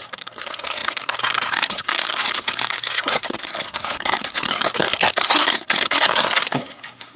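Hobby knife blade cutting through a styrofoam cooler lid: a rapid run of short, scratchy scraping strokes that dies away about a second before the end.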